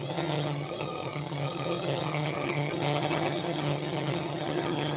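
Small homemade table saw running, its circular blade cutting into a thin strip of wood pushed through by hand. The motor's hum wavers and dips as the blade bites, over the rasp of the cut.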